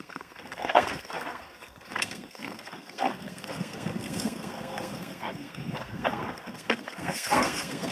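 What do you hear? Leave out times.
Mountain bike riding down a dirt forest trail: tyres rolling over leaf litter, stones and roots.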